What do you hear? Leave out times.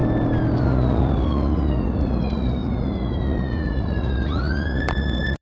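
Police siren wailing in long slow falls and a quick rise in pitch, over a loud steady engine drone.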